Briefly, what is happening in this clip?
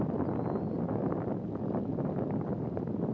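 Wind blowing across the microphone: a steady rushing noise with frequent short buffets from gusts.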